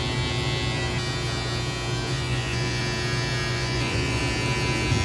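Electric T-blade hair trimmer buzzing steadily as it is run along the sideburn and around the ear to detail a fade.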